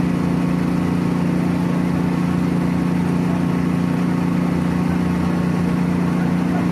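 Hydraulic power pack running at a steady hum, driving a hydraulic rerailing jack under a derailed railway wagon.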